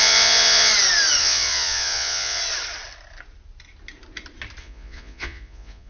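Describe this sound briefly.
Cordless drill driving a small screw with a washer down onto bare copper wire in a pine board.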